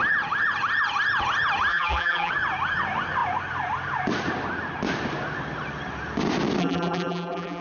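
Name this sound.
fireworks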